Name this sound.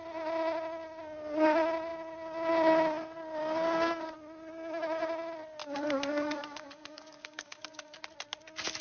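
flying insect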